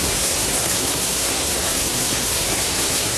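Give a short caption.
Steady, even hiss with no knocks, calls or other distinct events standing out.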